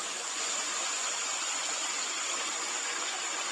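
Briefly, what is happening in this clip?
Small backyard waterfall: water trickling and splashing steadily down a short rock-lined stream into a garden pond, with a steady high-pitched whine above it.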